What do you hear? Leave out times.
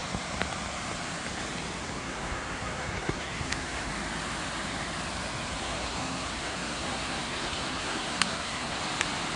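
Small waterfall cascading over rock ledges.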